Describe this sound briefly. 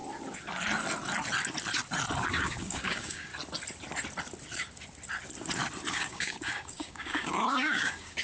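Small terriers playing rough over a ball.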